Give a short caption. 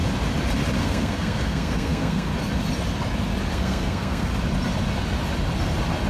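Union Pacific GE AC44CW locomotive horn sounding for a grade crossing.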